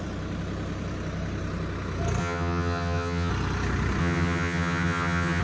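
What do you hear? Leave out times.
Swaraj 855 4x4 tractor's three-cylinder diesel engine running steadily while pulling a cultivator.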